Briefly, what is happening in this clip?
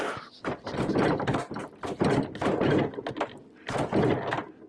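Wooden mortise-and-tenon joint of a cabinet door frame knocking repeatedly as it is wrenched back and forth in a bench vise to pull it apart, the joint softened with white vinegar.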